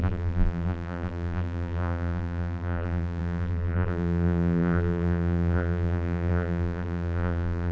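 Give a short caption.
Wind and handling rumble on a hand-held camera carried by a moving runner.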